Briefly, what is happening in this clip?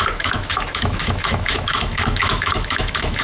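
A metal fork stirring and beating a butter and cream cheese mixture in a steel pan, with quick light clicks and scrapes of the fork against the metal.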